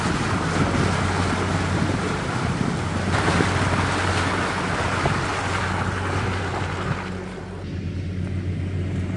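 Jeep Wrangler engine running at low speed on a dirt track, a steady low hum with a rushing hiss over it. The hiss drops away about seven and a half seconds in, leaving a quieter engine hum.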